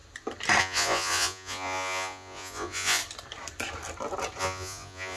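Cardboard packaging and plastic wrap being handled as a camera is lifted out of its box: one sharp knock a little under a second in, then soft rustling and light clicks.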